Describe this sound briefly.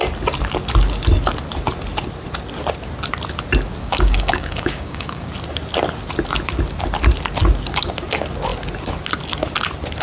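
A dog eating from a plate close to a microphone, chewing and crunching beef kibble with pieces of bell pepper and sweet potato.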